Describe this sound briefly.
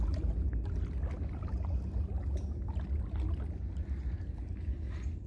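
Creek water sloshing and splashing around the legs of someone wading through the shallows, with scattered small splashes and a steady low rumble on the phone's microphone.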